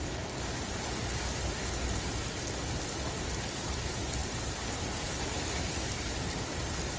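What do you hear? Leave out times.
Steady rain falling on a paved street, lawns and parked cars, an even hiss with no break.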